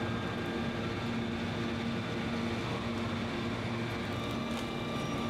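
Plywood mill machinery running steadily, with wood veneer handled on a conveyor line: a constant industrial hum carrying several steady tones, with a couple of light clicks about five seconds in.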